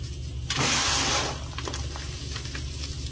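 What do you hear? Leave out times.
Dried baking soda and gym chalk cake, coated in cornstarch, crunching and crumbling as it is squeezed and broken apart by hand.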